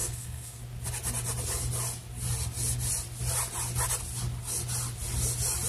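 Graphite pencil sketching light strokes on sketchbook paper: faint scratching that comes and goes with each stroke.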